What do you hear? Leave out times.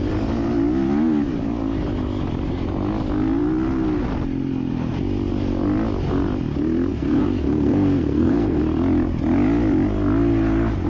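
2024 KTM EXC-F 350's single-cylinder four-stroke engine running hard, its pitch rising and falling as the throttle is opened and closed.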